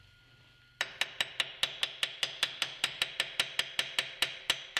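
A wrench tightening a jaw of the Rockford lathe's four-jaw chuck: rapid, even clicking about five times a second over a steady hiss, starting about a second in.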